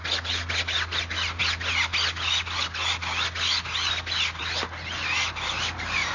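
A brush scrubbing a wet, foamy car tyre and wheel, with quick scraping strokes and squeaking from the bristles on the rubber, over a steady low hum.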